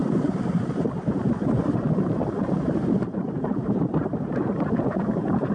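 Wind buffeting the microphone: a loud, steady, gusting rush of noise with no calls from the dogs standing out.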